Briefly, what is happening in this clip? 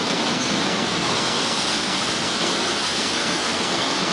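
Freight train wagons rolling past on the rails, a steady, unbroken noise of wheels on track from a long train of covered and open freight wagons.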